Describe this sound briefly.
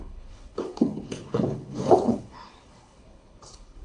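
Books being handled on a wooden bookstand: an irregular series of thuds and knocks as books are set down on stacks and slotted onto the shelves, with rustling of covers in between and several sharper knocks.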